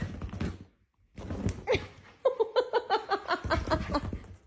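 Dogs thudding and scrambling on a leather couch during post-walk zoomies. From about halfway through comes a quick run of high-pitched vocal sounds, about five a second, which are the loudest part.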